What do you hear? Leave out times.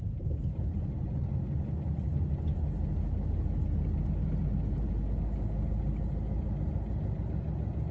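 Isuzu Erga KL-LV280L1 city bus's diesel engine running on the road, heard from on board as a heavy low rumble.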